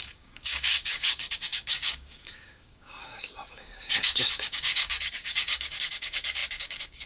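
Ink drawing tool scratching quick strokes across drawing paper. A few separate loud strokes come in the first half, then a rapid run of short hatching strokes, several a second, from about four seconds in until near the end.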